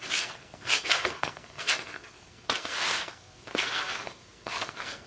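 Small model-airplane retractable landing gear units being handled and moved on a table: a string of short, irregular rustles and light knocks as the metal units and their servo leads are picked up and set down.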